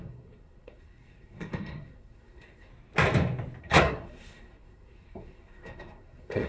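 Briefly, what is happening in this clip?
Sheet-metal outer cover of a Frigidaire microwave oven being slid back onto the cabinet, with a series of knocks as it is aligned.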